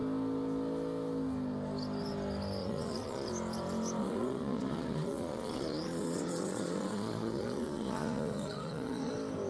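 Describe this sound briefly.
A car's engine held at high revs during a burnout, its pitch rising and falling as the throttle is worked while the rear tyres spin.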